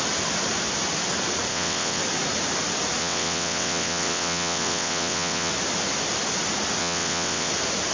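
Steady, loud rush of water, even and unbroken, cutting off suddenly near the end.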